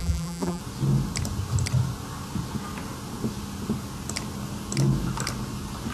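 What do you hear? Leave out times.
Computer mouse buttons clicking: about a dozen faint, sharp clicks at irregular intervals, over a low steady hum.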